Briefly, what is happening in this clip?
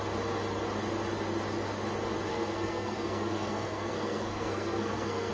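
Manual lathe running, its motor and spinning chuck giving a steady mechanical hum.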